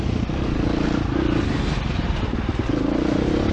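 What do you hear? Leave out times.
Dirt bike engine being ridden along a trail, the revs rising and falling with the throttle.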